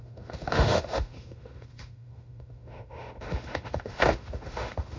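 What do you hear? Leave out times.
A mail package being opened by hand: irregular rustling and handling noises of wrapping.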